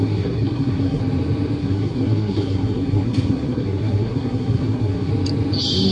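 A steady low rumble of background noise, even throughout, with no voice over it.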